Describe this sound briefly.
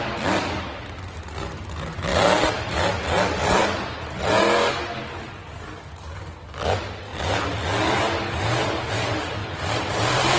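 Monster truck engine revving hard, over and over.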